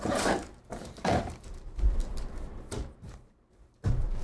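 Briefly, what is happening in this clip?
Box wrapping and foil card packs of Topps Chrome baseball cards being torn open and crumpled, crinkling and ripping in irregular bursts.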